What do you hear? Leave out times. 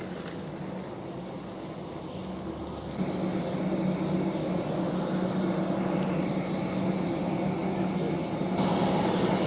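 Jet aircraft running on an airport apron.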